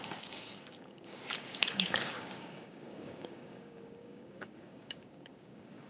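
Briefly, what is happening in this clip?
Gloved hands handling small handheld examination instruments.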